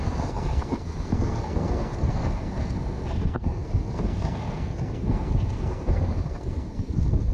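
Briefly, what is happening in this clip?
Loud, steady rushing wind noise buffeting a GoPro's microphone as the rider snowboards downhill, mixed with the board sliding over snow.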